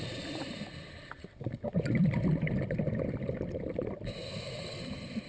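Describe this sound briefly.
A scuba diver breathing through a regulator underwater.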